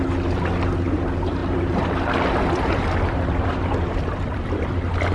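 Seawater washing and lapping around concrete tetrapods, over a steady low mechanical hum.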